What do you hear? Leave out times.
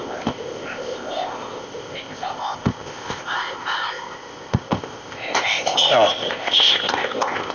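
Footballers shouting to one another during open play, with scattered sharp knocks of the ball being kicked.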